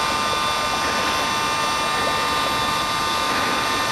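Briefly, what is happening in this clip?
Steady electrical hum and hiss with several fixed whining tones and no other sound: the recording's own background noise.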